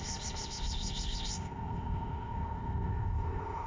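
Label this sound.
cat food bag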